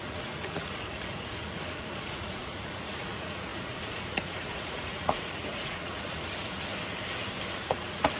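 Beef strips in sauce sizzling steadily in a nonstick frying pan while a wooden spatula stirs them, with a few sharp knocks of the spatula against the pan in the second half.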